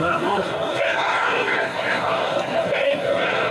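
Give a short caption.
Shouts and calls of several voices on an outdoor football pitch.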